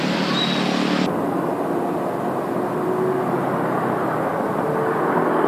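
Steady outdoor background rumble of distant road traffic, with no distinct events. A high hiss over it drops away suddenly about a second in.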